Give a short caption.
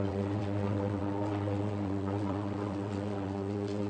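Electric arc furnace running, its graphite electrodes arcing into the charge: a loud, steady deep electrical buzz with a rough crackle over it.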